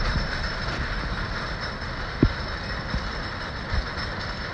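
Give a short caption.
Zippin Pippin wooden roller coaster train hauled up the chain lift hill: a steady mechanical rattle of chain and anti-rollback ratchet, with a few scattered louder knocks.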